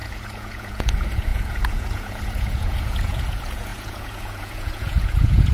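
Small alpine creek trickling faintly under wind rumbling on the microphone, the wind gusting louder about five seconds in.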